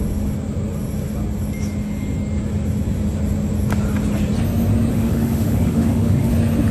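Low steady rumble of room noise with a faint continuous hum, and a faint click about three and a half seconds in.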